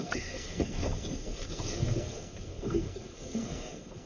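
Wind buffeting the microphone aboard a small fishing boat at sea: a steady low rumble and hiss, with scattered short knocks and rustles from movement on deck.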